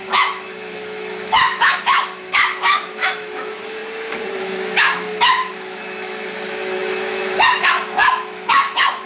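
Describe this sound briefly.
Upright Hoover vacuum cleaner running with a steady hum while a small dog barks at it in quick volleys of several barks, again and again.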